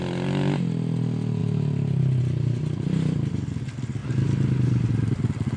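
Minibike's 107cc single-cylinder four-stroke engine (a Honda clone) running loud at high revs, then the throttle is backed off about half a second in. The revs sag over the next few seconds and drop to a low, uneven chug near the end.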